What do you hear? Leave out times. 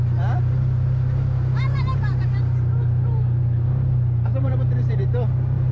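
Side-by-side UTV engine running with a steady drone while driving.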